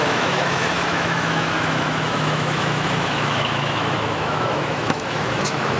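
Road traffic passing close by: a steady wash of traffic noise with a vehicle engine's low hum for the first few seconds, and a sharp click about five seconds in.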